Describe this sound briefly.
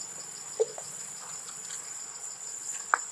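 Insects trilling steadily in a high pitch.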